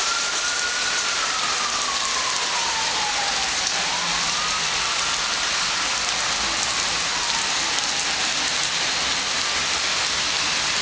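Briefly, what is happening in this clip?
Heavy typhoon rain falls steadily on pavement and street as a dense, even hiss.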